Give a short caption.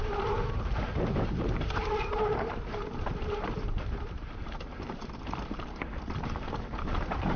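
Mountain bike descending a rough rocky trail: tyres crunching and knocking over rocks and gravel, with the bike rattling in dense, uneven clatter over a low rumble.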